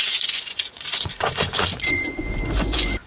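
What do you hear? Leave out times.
Car keys jangling and clicking in a hand.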